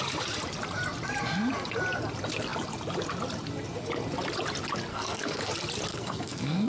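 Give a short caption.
Wild Pangasius catfish breaking the river surface, gulping and rolling, with irregular small splashes and trickling water.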